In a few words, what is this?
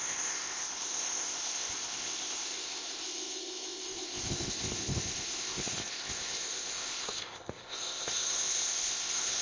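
RC helicopter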